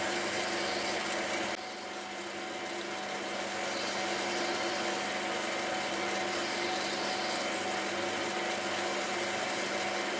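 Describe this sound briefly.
Small metal lathe running steadily while a 9.5 mm twist drill feeds into white acetal plastic: an even motor and spindle whine with a few steady tones.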